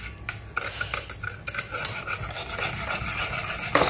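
A kitchen knife's steel blade drawn again and again through the slots of a manual pull-through knife sharpener: quick, repeated rasping scrapes. A sharper knock comes near the end.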